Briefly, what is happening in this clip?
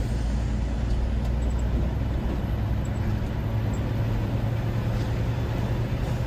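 Semi-truck engine and road noise running steadily while driving on the highway, a continuous low drone that rises and falls a little with no sharp events.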